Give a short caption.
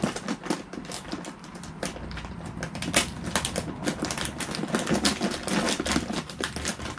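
Plastic bag of Whiskas dry kitten food crinkling and crackling as hands work at its top to open it: a steady run of irregular small clicks and rustles.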